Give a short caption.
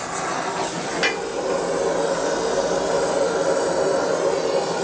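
Gas torch flame hissing steadily as it heats an aluminium motorcycle primary housing's bearing bore.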